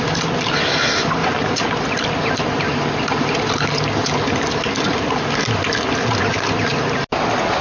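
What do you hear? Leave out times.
Dogs chewing and licking fried duck meat off banana leaves: many small, scattered clicks and crunches over a steady background hiss.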